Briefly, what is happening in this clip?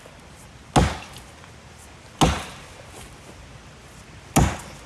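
Axe chopping into the trunk of a slender standing tree to fell it.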